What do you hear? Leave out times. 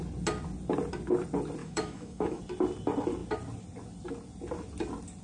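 Cashews and almond halves tipped from a steel plate into ghee in a stainless steel pan, with a clink as they land.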